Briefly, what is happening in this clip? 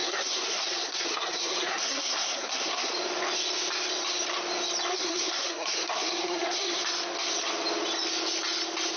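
Patch-handle bag making machine running: a steady motor hum with continual clicking and clatter from its moving sealing and punching heads.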